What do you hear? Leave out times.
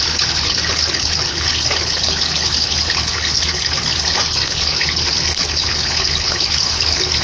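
A garden pond fountain: a stream of water from a spout pouring and splashing steadily into the pond.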